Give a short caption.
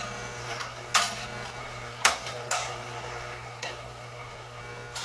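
Steady electrical mains hum in the electrical room, with about half a dozen short metallic clicks and knocks as hand tools and parts are handled at an open electrical panel.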